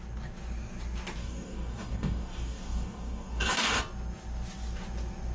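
Kitchen handling noises as a wooden cutting board and knife are cleared off the counter: a few faint clicks, then one louder knock about three and a half seconds in.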